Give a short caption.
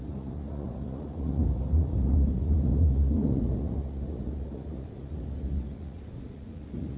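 Rolling thunder rumbling over steady rain.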